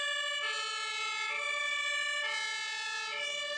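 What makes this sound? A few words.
fire truck horn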